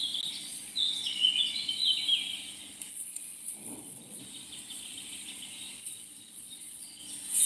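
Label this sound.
birds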